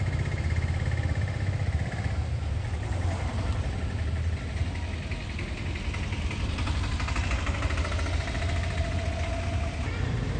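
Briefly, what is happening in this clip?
A vehicle engine running steadily, with people talking indistinctly.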